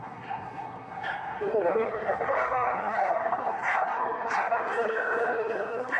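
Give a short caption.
Dogs barking and whining again and again, with the murmur of people talking in the background.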